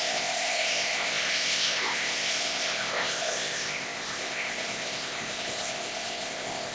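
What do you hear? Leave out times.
Steam hissing steadily from a standing 4-8-2 steam locomotive.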